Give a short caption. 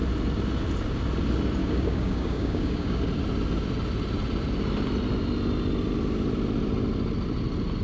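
Motorcycle engine running on the move, likely a Honda X-ADV 750 parallel twin.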